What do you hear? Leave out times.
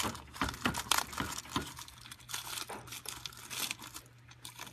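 Clear plastic packaging crinkling and rustling in uneven handfuls as a new cylinder is unwrapped from it.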